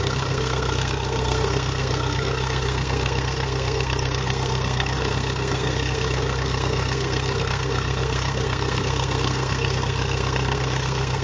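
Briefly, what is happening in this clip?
Massey Ferguson 130 tractor's four-cylinder Perkins diesel running steadily as the tractor drives along, heard from on board.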